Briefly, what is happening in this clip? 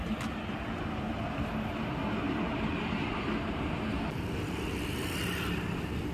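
Motor vehicle travelling on a road: steady engine and road noise that swells a little a few times.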